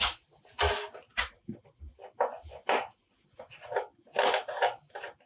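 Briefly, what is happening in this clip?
Thin painted plastic RC car body being handled and flexed: irregular crinkling and crackling as it is turned over in the hands, with a few soft knocks.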